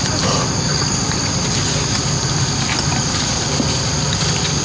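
Steady high-pitched drone of an insect chorus, with a soft click about three and a half seconds in.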